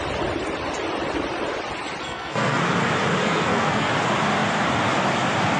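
Strong storm wind, with rain, rushing as a loud, even noise. About two and a half seconds in, it cuts abruptly to a louder, hissier rush.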